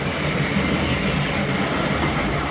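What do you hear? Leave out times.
Model train running on the layout: a steady motor hum and wheel rumble on the track, rising and falling slightly a few times as it goes round.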